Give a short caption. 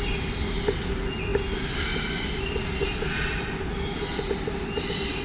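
Several birds in a walk-in aviary chirping and calling, short high calls overlapping and repeating all through.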